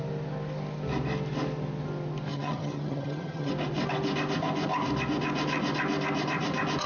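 Sandpaper rubbed by hand against the thin wooden frames of a model boat hull. A few light scrapes come first, then quick back-and-forth sanding strokes from about four seconds in.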